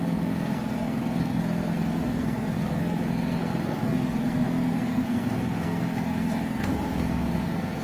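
Steady low hum of amusement-ride machinery running, with a few even tones. A hiss sets in near the end.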